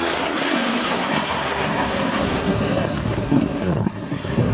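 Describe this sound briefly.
Turbine helicopters flying low and close.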